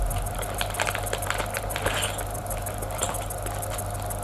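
Crinkling and clicking of a small plastic bag of hardware being handled, a quick run of short crackles that thins out after about three seconds, over a steady low hum.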